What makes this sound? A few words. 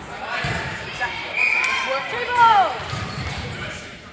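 ball bounce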